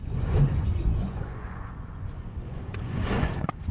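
A sharp metallic clank, then a few light knocks near the end, as a steel jack stand is handled and worked out from under a truck's axle, over a steady low outdoor rumble.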